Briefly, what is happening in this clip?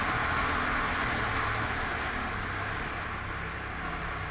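Yamaha Ténéré 700's parallel-twin engine running under way off-road.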